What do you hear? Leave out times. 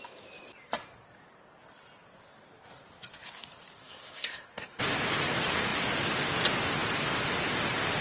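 Footsteps in dry leaves and twigs.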